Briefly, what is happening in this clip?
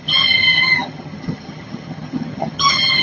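Kitten meowing.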